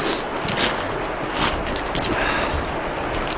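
Shallow, clear river running over a stony bed, a steady rushing hiss, with a few faint clicks of stones underfoot.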